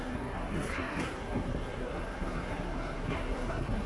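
Steady rumble of a wheeled suitcase rolling over a hard tiled floor, over the general noise of a busy hall.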